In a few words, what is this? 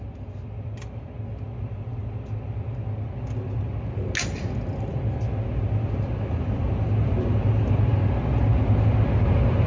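gunshot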